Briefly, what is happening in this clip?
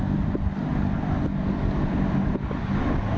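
Wind buffeting the camera's microphone on a moving bicycle: a loud, steady rumble.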